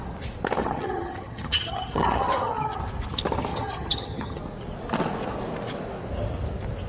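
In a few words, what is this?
tennis rally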